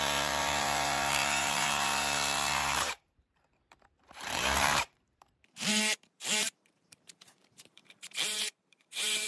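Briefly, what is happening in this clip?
Cordless hammer drill in hammer mode, its chisel bit chipping the corner off a concrete slab. It runs in repeated bursts.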